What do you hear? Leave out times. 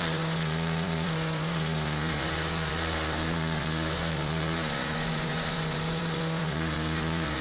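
Lazair ultralight's engines and propellers running steadily in level flight, a loud, even drone.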